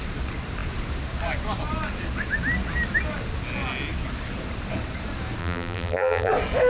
New York, Washington Square, dogs reserved place.
NY, USA, 8 September 2010